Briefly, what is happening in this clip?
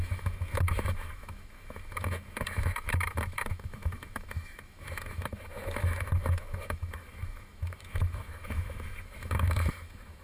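Skis scraping and chattering over hard, chopped-up snow in a fast descent, with many sharp clattering strokes over a low rumble of wind on a head-mounted camera's microphone.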